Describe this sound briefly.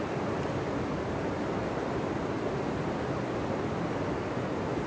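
Steady rush of a fast mountain river running over rocks and riffles.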